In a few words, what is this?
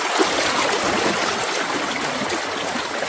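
stream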